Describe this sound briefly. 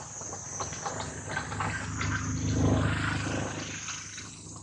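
Outdoor insect chorus.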